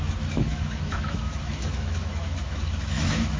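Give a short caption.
Early-1960s GMC pickup's engine idling with a low, even exhaust rumble as the truck creeps forward.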